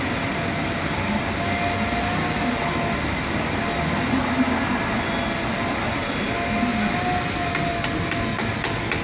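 Steady outdoor background rumble with a faint wavering hum, and near the end a quick run of about seven sharp clicks from the metal leg braces' fittings being handled.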